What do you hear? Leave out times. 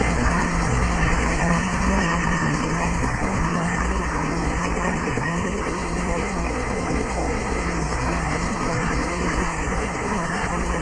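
Kubota B7100's D750 three-cylinder diesel engine running steadily, warmed up.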